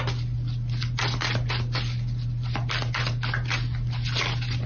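A deck of tarot cards being shuffled by hand: a quick, irregular run of soft card clicks and flicks over a steady low hum.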